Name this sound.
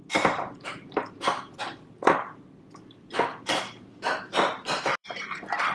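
spoon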